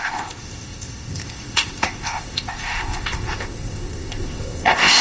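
Metal spatula clicking and scraping against a frying pan as fried shallots are stirred and lifted out onto a plate: scattered light clicks, then one louder, longer scrape near the end.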